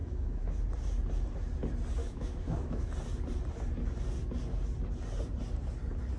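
Rustling from handling a handheld phone and soft footsteps of someone walking along a hard-floored corridor, over a steady low hum.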